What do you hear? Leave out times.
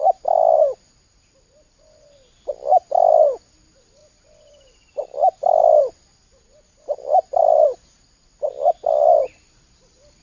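Spotted dove cooing.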